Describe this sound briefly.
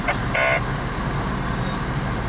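Fire truck's diesel engine idling with a steady low rumble.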